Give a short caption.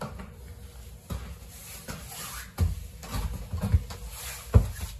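Irregular knocks and thumps of footsteps and a door being handled in a small compartment of a passenger railway coach, about eight of them.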